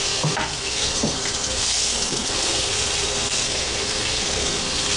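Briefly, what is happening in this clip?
Food sizzling in a frying pan on the stove, a steady hiss.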